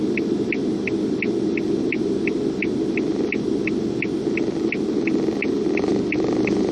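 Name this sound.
turn signal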